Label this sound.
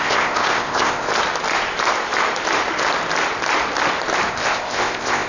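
audience applause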